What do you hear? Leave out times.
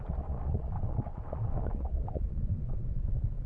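Muffled water sound picked up by a camera held underwater: a loud, steady low rumble with many small knocks and clicks scattered through it.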